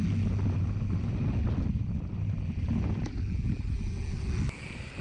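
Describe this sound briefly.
Mountain bike rolling fast down a dirt singletrack: wind rushing over the action camera's microphone, tyre noise and rattles from the bike.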